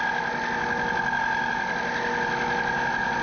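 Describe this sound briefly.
1941 Bridgeport J-head milling machine running.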